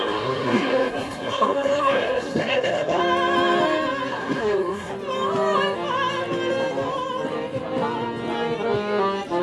Wrangelkiez, Berlin, Deutschland - kvartira 02
Berlin, Germany